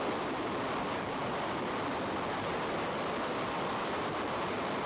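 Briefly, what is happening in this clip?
Freefall wind rushing past the microphone: a loud, steady rush with no breaks.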